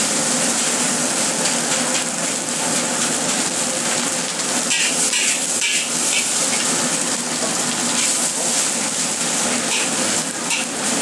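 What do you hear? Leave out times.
Food sizzling steadily in a hot wok while a spatula scrapes against the wok in frequent short strokes, stir-frying egg and rice.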